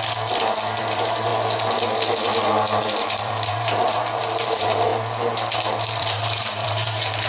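Small battery-powered DIY vacuum cleaner running: its little motor and fan hum steadily with a rush of air. Scraps of paper are sucked into the plastic bottle and tick and rattle against it.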